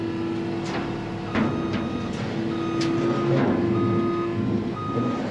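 Skid steer's engine running with a steady hum, with a few sharp metal knocks and a high beeping alarm sounding on and off in the second half.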